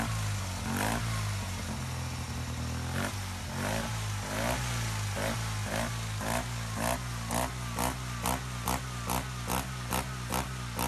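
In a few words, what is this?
car engine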